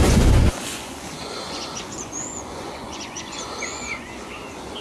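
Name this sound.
vehicle; birds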